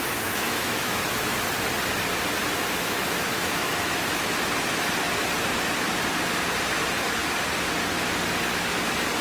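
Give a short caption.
Tunnel car wash running: a steady rush of water spray with cloth brushes washing over a vehicle, and a faint steady machine hum underneath.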